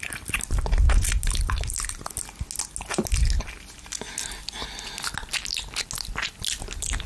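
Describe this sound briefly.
Close-miked wet mouth sounds of licking and sucking a hard candy cane: a dense run of small wet clicks and smacks, with a few low thumps against the microphone.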